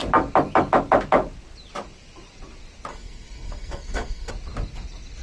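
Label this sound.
hammer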